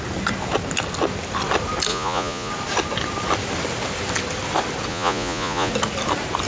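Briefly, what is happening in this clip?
Close-miked chewing of a mouthful of vegetables: many small crunches and wet mouth clicks at an irregular pace.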